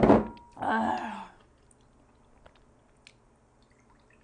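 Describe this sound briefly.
Soft sipping of ramen broth from a ceramic bowl.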